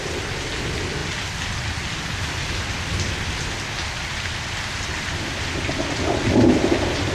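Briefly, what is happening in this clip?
Steady rain.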